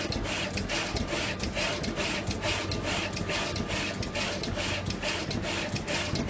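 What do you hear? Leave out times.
High-speed multi-nozzle LED pick-and-place machine running in production.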